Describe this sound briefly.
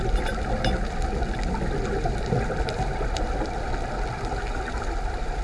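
Scuba breathing heard underwater.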